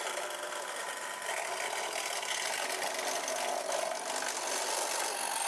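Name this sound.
drill press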